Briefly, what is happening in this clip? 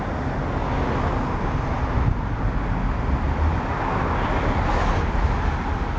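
Street traffic.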